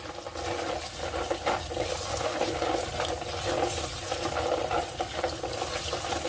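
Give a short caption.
Tap water running steadily into a plastic colander of fava beans in a stainless steel sink, with hands rubbing and turning the wet beans, giving many small clicks and splashes.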